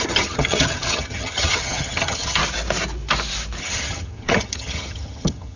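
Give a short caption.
Foam core board and paper being handled and slid over a cardboard cutting mat: irregular scraping, crinkling and tapping.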